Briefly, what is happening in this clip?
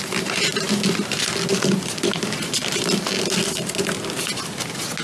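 Origami paper being handled and pre-creased, crinkling faintly with many small irregular crackles.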